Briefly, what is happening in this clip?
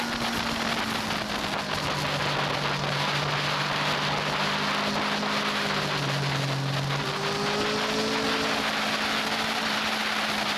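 Yamaha FZ6n's 600 cc inline-four with an aftermarket Leo Vince exhaust, heard from onboard at speed.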